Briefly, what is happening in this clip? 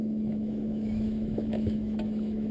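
Boat engine running steadily, a constant low drone, with a few faint clicks over it.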